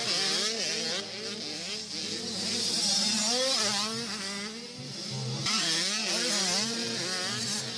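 Several 85cc motocross bikes racing on a dirt track, their engines revving up and down, the pitches of different bikes rising and falling over one another.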